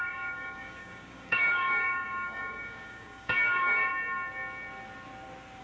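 A rope-pulled school bell tolling in single, evenly spaced strokes about two seconds apart, each ringing on and fading away. Two fresh strokes land about one and three seconds in, and the last one rings out slowly.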